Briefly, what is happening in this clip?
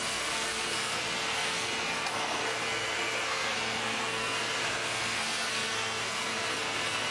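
Counterbalance forklift running steadily as it manoeuvres with a bale clamp, with a constant mechanical hum.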